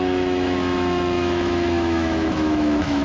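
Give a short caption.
BMW S1000RR-based superbike's inline-four engine running under load on a chassis dyno.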